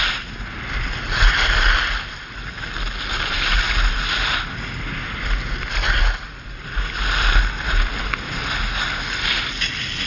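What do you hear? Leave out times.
Skis carving down a groomed piste.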